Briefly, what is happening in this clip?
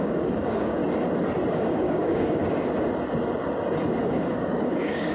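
Metro train car running through a tunnel at speed, heard from inside the carriage: a loud, steady rumble of wheels on rails and tunnel noise.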